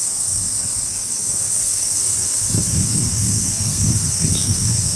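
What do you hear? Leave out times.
A steady, high-pitched insect chorus.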